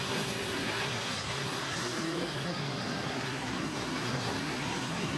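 Steady roadside traffic noise with the general hum of a busy street-food stall.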